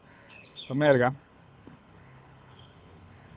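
A bird calls briefly about half a second in, with a few high falling notes, overlapping the start of a short drawn-out man's voice that is the loudest sound.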